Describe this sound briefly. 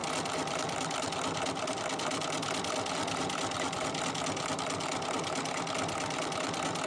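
Domestic electric sewing machine running fast and steady, its needle stitching through a layered mini quilt in free-motion quilting, with the feed dogs dropped and a free-motion foot on.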